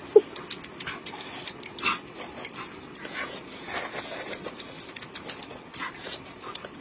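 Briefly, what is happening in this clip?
Close-miked eating sounds from two people: slurping and blowing on hot soup and chewing, with many short wet mouth clicks and now and then a clink of chopsticks on glass bowls.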